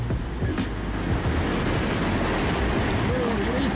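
Surf breaking and washing up a sandy beach: a steady rushing that swells slightly through the middle.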